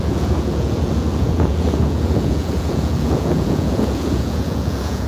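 Wind buffeting the microphone and water rushing along a moving passenger ferry, over the steady low rumble of its engine.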